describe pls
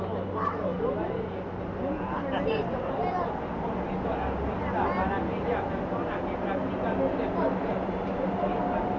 Soundscapes > Urban
Subway CDMX People Talking Doors
I took a trip on the Subway at Mexico City, there's a nearby kid talking and a few people in the background. You can hear the train going from one stop to another, and the door alarm.
subway, Child, People